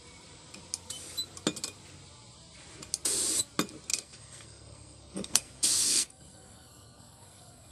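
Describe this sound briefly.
Compressed-air paint spray gun spraying the final clear coat onto a sewing machine. A few short clicks and brief spurts come first.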